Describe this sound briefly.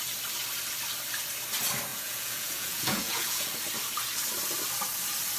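Water running steadily from a tap, with a few scattered knocks.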